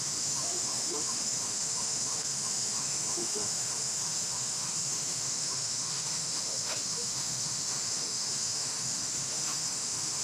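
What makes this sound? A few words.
insects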